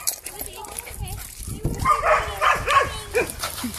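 A dog giving a quick run of short, high yips and whines that bend up and down in pitch, starting about two seconds in.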